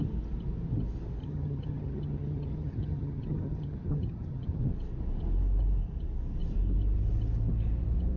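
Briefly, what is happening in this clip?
Car cabin while driving.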